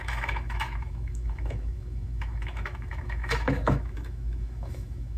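Close-up chewing of fried fast food with the mouth closed: a run of small, irregular crunching and clicking sounds, with louder crackles a little past three seconds in.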